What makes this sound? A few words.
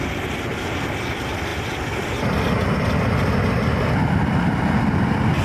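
gas torch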